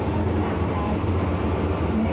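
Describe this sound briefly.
MTR M-Train metro carriage running through a tunnel, heard from inside the car: a loud, steady rolling and running noise with a constant low hum, and a high squeal that comes and goes.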